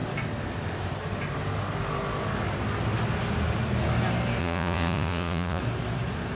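Low engine rumble of a passing motor vehicle, swelling about halfway through and then easing off, with people's voices in the background.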